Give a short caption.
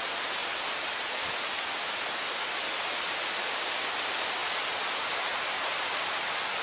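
A steady, even hiss with no distinct events.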